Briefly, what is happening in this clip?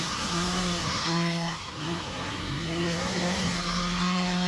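Mini dirt bike engines revving as several riders pass one after another, the pitch climbing and dropping again and again with throttle and gear changes, with more than one engine running at once at times.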